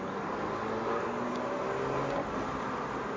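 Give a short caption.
Mazda RX-8's twin-rotor Wankel engine heard from inside the cabin while the car is driven hard downhill, with tyre and road noise.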